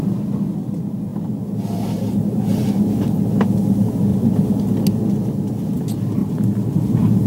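Steady low hum of an Airbus A320 cabin on the ground before departure, its air conditioning and ventilation running, with a few faint clicks from a seat belt buckle being handled.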